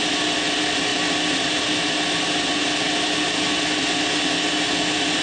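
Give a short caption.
Cabinet table saw running steadily and cutting a sheet of pegboard, its motor hum under the hiss of the blade through the board.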